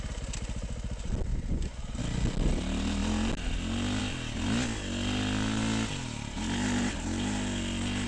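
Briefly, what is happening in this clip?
Dirt bike engine revving up and down with the throttle as the bike climbs steep, loose hillsides, heard from the rider's helmet camera.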